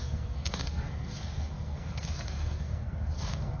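Sickle scraping and tearing through dry grass and weeds at ground level, with a few soft scrapes and rustles, over a steady low rumble on the microphone.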